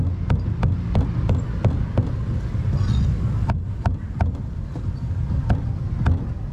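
Meat cleaver chopping crispy-skinned roast pork belly on a thick wooden chopping block: sharp knocks at about three a second, with a short pause near the middle before the chopping resumes. A steady low rumble runs underneath.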